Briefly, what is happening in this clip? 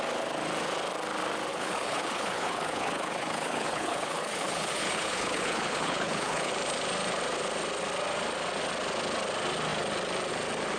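Airbus H145 rescue helicopter landing and running on the pad.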